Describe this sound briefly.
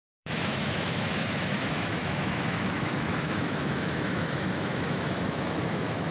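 Rushing water of a shallow stream cascading over rocks, a steady even rush.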